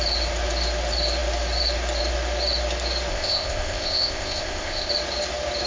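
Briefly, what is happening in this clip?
Twig fire burning in a homemade tin-can wood stove under a pot of water nearing the boil: a low steady rumble with a few faint crackles.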